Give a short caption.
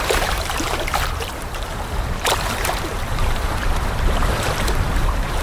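Choppy river water sloshing and splashing irregularly against a pier's edge, over a steady low rumble of wind.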